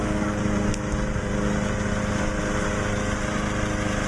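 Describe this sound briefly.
Motor vehicle engine running steadily with road noise.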